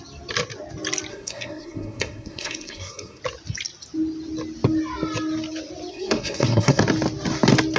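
Wet red chili peppers lifted out of a bowl of water and dropped into a plastic blender jar: dripping water and light plastic clicks. About six seconds in come a cluster of louder knocks as the jar is set onto the blender base.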